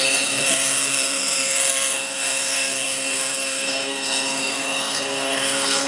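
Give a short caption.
Table saw on a combination woodworking machine ripping pine boards lengthwise: a steady motor and blade tone under the rushing noise of the cut, with a few short breaks between passes.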